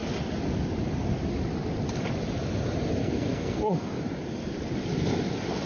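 Steady rush of ocean waves washing in on the rocks of a cove, with wind noise on the microphone.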